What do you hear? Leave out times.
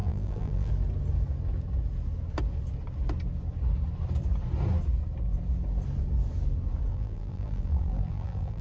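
Car cabin road noise while driving on a gravel road: a steady low rumble from the tyres and body, with scattered small clicks and ticks from loose stones.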